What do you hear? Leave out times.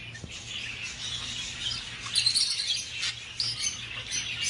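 Several budgerigars chattering and warbling together: a dense, continuous stream of fast chirps, clicks and squeaky twitters, over a faint steady low hum.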